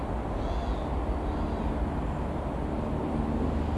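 Single piston engine of a Robin R3000 light aircraft droning steadily over a low rumble, with a faint engine hum that firms up after the first second. A bird chirps twice in the first second.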